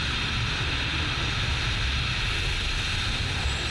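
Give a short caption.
Wind rushing over the camera's microphone as a skydiver flies his parachute canopy down to land.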